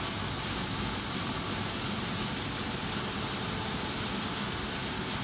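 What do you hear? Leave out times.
Heidelberg sheet-fed offset printing press running, a steady mechanical noise with no break.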